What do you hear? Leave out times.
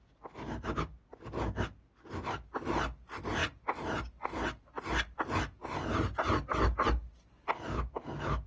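Small violinmaker's finger plane shaving the spruce top of an old violin in quick, short strokes, in runs broken by a few brief pauses. Each stroke is a short rasp of the blade cutting wood as the top's over-coarse arching is planed down and refined.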